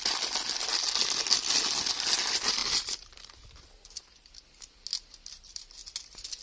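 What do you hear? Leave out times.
Cupronickel 50p coins clicking and clinking against each other as they are handled and sorted one at a time, in scattered sharp clicks.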